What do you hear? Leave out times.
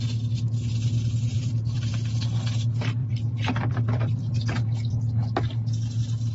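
Toothbrush scrubbing small plastic model-train parts in a tub of soapy water: faint, irregular brushing strokes and light splashes over a steady low hum.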